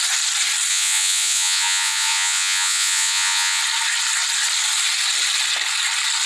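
A spiced tomato sauce thinned with chicken stock sizzling steadily in a nonstick pan while a wooden spatula stirs it.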